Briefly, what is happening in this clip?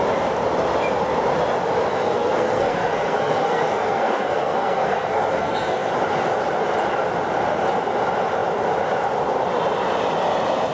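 Class 92 electric locomotive passing at speed.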